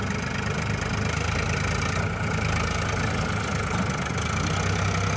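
Diesel engines of a Powertrac tractor and a JCB backhoe loader running hard under heavy load, a steady drone that grows a little louder. The tractor is straining to pull a brick-loaded trolley stuck in soft sand while the backhoe pushes.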